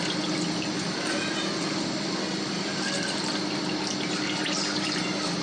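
Soaked basmati rice being tipped into boiling broth in an aluminium pot: faint wet splashing and bubbling with small scattered ticks, over a low steady hum.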